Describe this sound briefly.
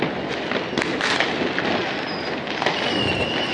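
Fireworks and firecrackers going off without a break: a dense crackle of bangs near and far.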